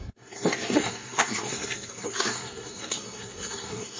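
Debris from a collapsed building clattering and knocking irregularly as rubble is cleared by hand, with a few sharp knocks in the first couple of seconds.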